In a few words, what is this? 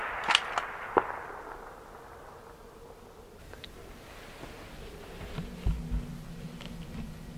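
rifle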